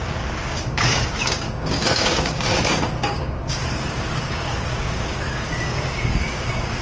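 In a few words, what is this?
water sprayer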